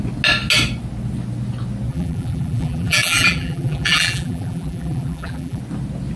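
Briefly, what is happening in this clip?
Metal spoon and fork clinking against a ceramic plate.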